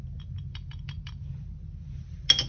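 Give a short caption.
Scattered clicks and clacks of a clear acrylic stamping block and small ink pads being handled on a desk.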